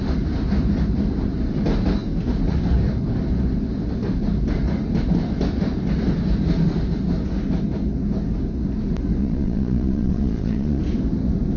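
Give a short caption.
NJ Transit commuter train running along the track, heard from inside the passenger car as a steady low rumble with a few faint clicks from the rails.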